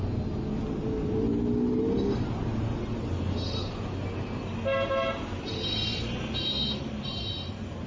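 Passing street traffic with vehicle horns sounding. A low horn sounds about a second in, a sharper horn about halfway through, then three short high-pitched beeps near the end.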